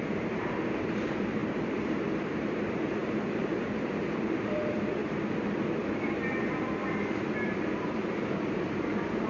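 R188 subway train standing at the platform, its equipment giving a loud, steady hum that echoes in the underground station.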